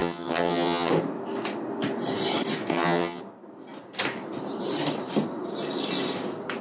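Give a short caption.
Rubber spline being pulled out of the groove of an aluminium mosquito-screen frame, with the old mesh rustling as it comes loose: a continuous run of scraping and rubbing with several sharper clicks.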